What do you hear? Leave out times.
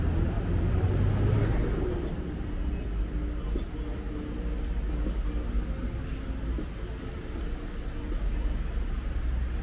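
City street ambience: a steady low rumble of road traffic.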